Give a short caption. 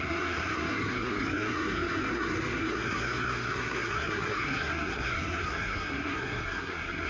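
Off-road vehicle's engine under way, over a steady rushing noise.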